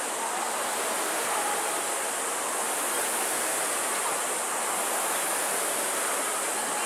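Steady rushing hiss of a row of air-resistance rowing ergometers, their fan flywheels spun by rowers pulling hard.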